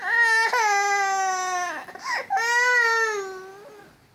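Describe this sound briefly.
A toddler crying: three long wails, each a little falling in pitch, the last fading away.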